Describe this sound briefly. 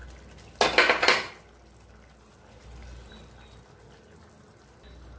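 Eggs being cracked on a cooking pan and dropped into the gravy.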